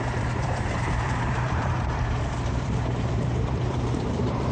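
A small recovery workboat's inboard engine running steadily at low revs while the boat holds alongside a cruiser, with a single knock about two seconds in.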